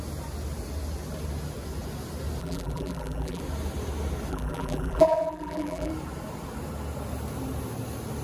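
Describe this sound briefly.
V/Line VLocity diesel multiple unit arriving, its diesel engines and wheels running steadily.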